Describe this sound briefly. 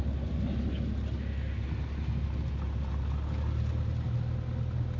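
Cessna 172's engine and propeller running steadily after landing, heard inside the cabin as a continuous low drone.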